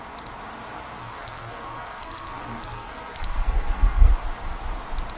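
Computer mouse clicks, each a quick double tick of press and release, coming in small irregular groups as values are keyed into an on-screen calculator emulator. A low rumble about three to four seconds in is the loudest sound.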